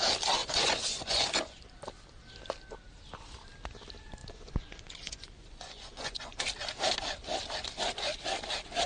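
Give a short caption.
Rohu fish being scaled and cut against an upright blade: irregular spells of scraping and rasping as the scales come off, with sharp clicks and knocks of the fish and blade against the tray and stone.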